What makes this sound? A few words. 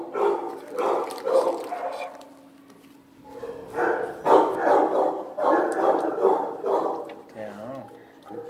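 dog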